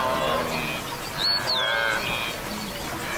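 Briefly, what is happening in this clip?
A herd of wildebeest calling, many overlapping calls one after another.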